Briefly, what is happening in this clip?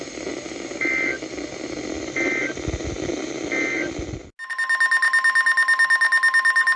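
A weather-band radio hisses with static.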